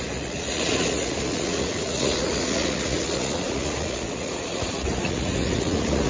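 Rough ocean surf breaking and washing over the rocks of a jetty, a steady rushing noise that swells louder about five seconds in, with wind on the microphone.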